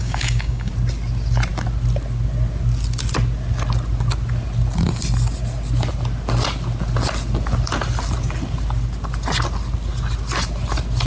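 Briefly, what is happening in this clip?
Crinkling and ticking of a clear plastic sticker sheet being handled, with a sticker peeled off and pressed onto a paper sticky note, in short scattered rustles and clicks over a steady low hum.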